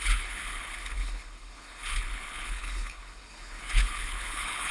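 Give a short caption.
Mountain bike descending a dirt trail, heard from a helmet camera: wind buffeting the microphone, tyres rolling on dirt and gravel, and the bike rattling, with sharp knocks over bumps.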